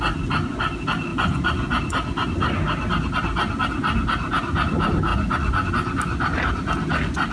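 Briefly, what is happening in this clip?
An English bulldog panting fast and evenly.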